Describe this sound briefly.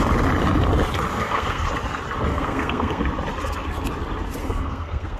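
A car passing close by.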